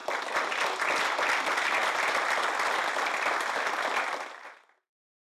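Audience applauding: many hands clapping in a dense, even patter that dies away about five seconds in.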